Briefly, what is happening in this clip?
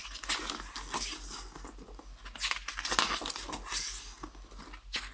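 Glossy photobook pages being turned and handled: irregular paper rustling and crinkling with soft flaps and taps as each page goes over.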